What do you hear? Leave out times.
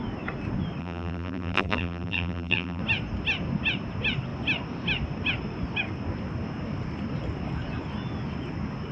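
A bird calling.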